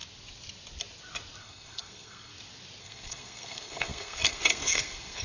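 Allen wrench working the bolts of a bicycle's handlebar stem clamp: faint scattered clicks at first, then a quick run of sharp metal clicks and clinks about three and a half seconds in as the bolts come loose.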